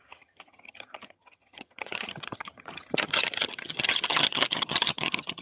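A plastic cornflour packet crinkling as it is handled and shaken to pour the flour into a steel bowl. A few scattered crackles come first, then dense, continuous crinkling from about one and a half seconds in.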